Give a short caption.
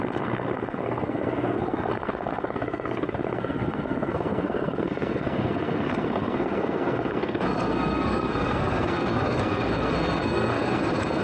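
Mil Mi-17 helicopter's rotor beating as it flies low overhead.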